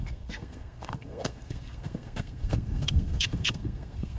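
Hoofbeats of a loose grey horse cantering on sand arena footing: a running series of dull thuds and clicks, with two sharp, loud clicks about three and a half seconds in.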